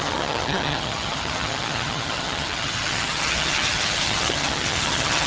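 Steady rain hiss and patter on an umbrella held just overhead, with a low rumble beneath it; the hiss grows a little brighter about halfway through.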